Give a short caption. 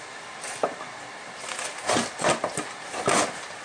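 Needle-nose pliers clicking, scraping and knocking against the hard plastic backplate frame of a Stihl backpack blower while prying a strap out of its clip. Irregular sharp clicks, a few louder knocks among them.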